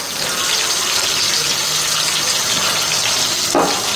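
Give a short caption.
Ghee heating in an aluminium pot, a steady sizzle, broken by a dozen or so short knocks and clinks.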